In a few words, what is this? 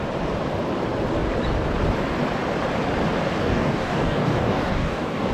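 ocean waves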